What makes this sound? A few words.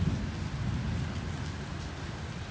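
wind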